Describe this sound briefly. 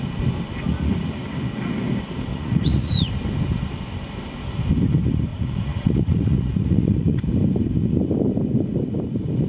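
Wind buffeting the microphone outdoors.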